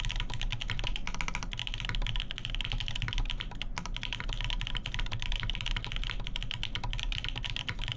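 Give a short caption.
Continuous fast typing on a KFE CE mechanical keyboard with lubed JWK Snow White linear switches, a polycarbonate plate and PBT keycaps.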